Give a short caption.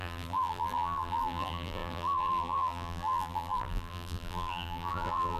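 Several caged zebra doves (perkutut) cooing, their short repeated coo phrases following one another and overlapping without pause.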